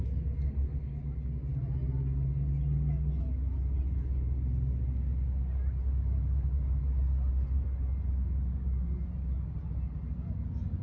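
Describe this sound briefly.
Steady low rumble of outdoor background noise.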